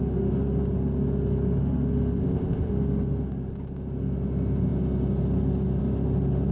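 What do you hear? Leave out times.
Hitachi Zaxis 60 USB mini excavator's diesel engine and hydraulics running steadily under digging load, heard from inside the cab.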